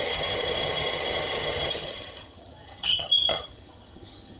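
Electric stand mixer running steadily, then winding down and stopping about two seconds in. About a second later, two sharp ringing clinks of a metal utensil against the mixer's steel bowl.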